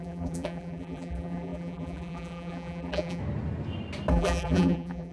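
Two loud clatters of kitchenware against a large aluminium cooking pot, about half a second apart near the end, after a few seconds of steady low background with small clicks.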